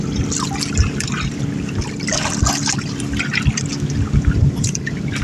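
Small waves lapping and splashing irregularly against the hull of an outrigger fishing boat, over a steady low hum.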